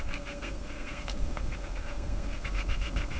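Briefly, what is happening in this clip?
Colored pencil scratching on paper in runs of quick, short back-and-forth strokes as it shades in a small area, over a faint steady hum.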